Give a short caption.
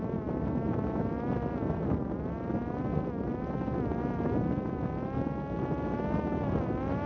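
Parrot Disco fixed-wing drone's electric motor and propeller running in flight: a buzzing whine that keeps rising and falling in pitch.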